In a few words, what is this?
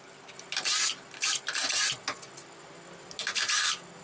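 power drill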